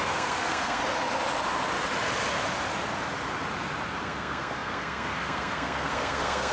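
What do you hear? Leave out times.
Car road noise, mostly tyre and engine hiss with no clear engine note.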